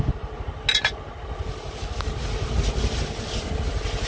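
Bajaj Qute's single-cylinder engine idling with a steady low rumble. A short sharp click comes about half a second in, and a plastic bag rustles from about two and a half seconds in.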